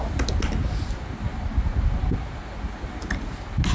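A few sharp computer keyboard and mouse clicks about half a second in while the variable name is entered into the debugger's command window. Fainter clicks follow, then a louder single click near the end.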